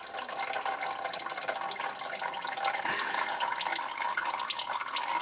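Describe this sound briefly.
Used engine oil running and dripping steadily from a loosened oil filter on a 6.1 Hemi, draining past the filter's diverter spout.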